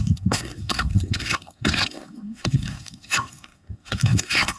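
Small digging hoe striking and scraping dry, stony soil: about seven sharp crunching hits, irregularly spaced, with short pauses between them.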